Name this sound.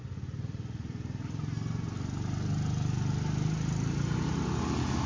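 engine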